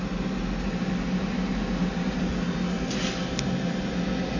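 Milling machine running with a steady hum, with a short hiss a little before three seconds in.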